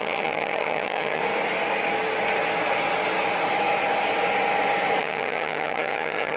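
O scale model trains running on the layout: a steady rolling rumble on the track, with a steady whine over it.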